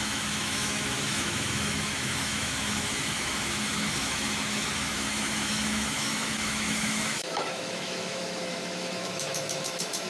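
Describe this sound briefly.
A machine runs steadily with a low hum.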